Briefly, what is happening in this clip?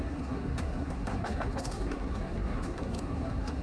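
Metal spoon scooping and pressing ground-meat filling into peppers in a foil-lined baking dish: scattered light clicks and scrapes.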